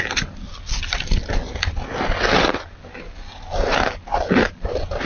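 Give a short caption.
Refrozen white ice being bitten and chewed in the mouth.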